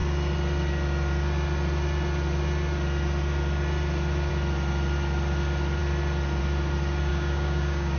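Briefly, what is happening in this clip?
John Deere 755 compact tractor's three-cylinder diesel engine running steadily and loud.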